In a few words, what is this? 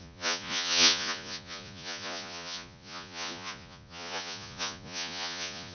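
plastic packaging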